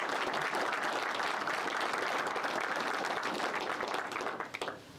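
Audience applauding, the clapping stopping near the end.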